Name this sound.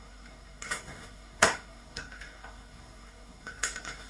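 electrode clip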